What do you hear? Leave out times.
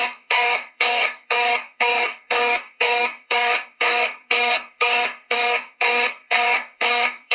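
Fire alarm horns sounding in march time after the pull station is pulled.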